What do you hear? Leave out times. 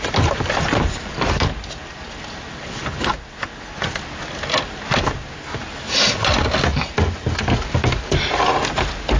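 Plastic instrument-cluster housing of a Toyota HiAce being pulled out of its dashboard opening: irregular clicks, knocks and rattles of hard plastic against the dash, in clusters with short lulls between.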